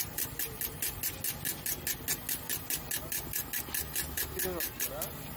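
Egg mixture being beaten by hand in a steel bowl, a quick, even swishing of about five strokes a second, over a steady low hum.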